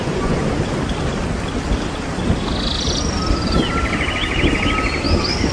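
Forest stream running steadily, with songbirds singing over it: high chirps and a whistle about halfway through, then a rapid trill and more whistles near the end.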